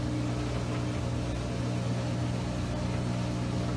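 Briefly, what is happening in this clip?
Maytag MHW5630HW front-load washer spinning its drum at high speed, around 1160 RPM: a steady hum of motor and drum.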